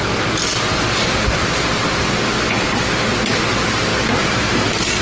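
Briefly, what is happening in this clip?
Scattered light clicks and taps.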